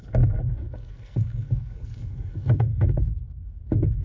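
Kayak paddle strokes dipping and splashing in the water, a few strokes about a second apart.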